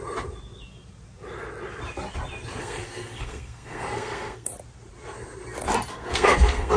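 A dog panting, growing louder near the end, with a few low thumps.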